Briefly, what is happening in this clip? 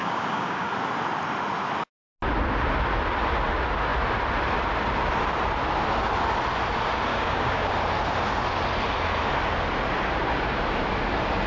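Airbus A380 jet engines running as the airliner taxis on the airfield, a steady rushing jet noise with a low rumble underneath.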